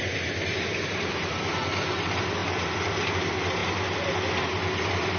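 Rice combine harvester's engine running steadily under working load, a continuous low, even hum.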